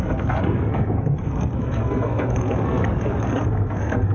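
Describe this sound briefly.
Nanrobot electric scooter riding over pavement: continuous road and tyre noise with rattling clicks from the scooter, mixed with wind on the microphone.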